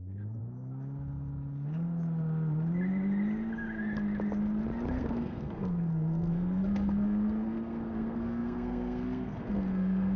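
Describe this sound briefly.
Turbocharged SR20DET four-cylinder in a 1998 Nissan 200SX SE-R, heard from inside the cabin, accelerating hard at full throttle at 10 psi boost. The revs climb and drop sharply at three upshifts.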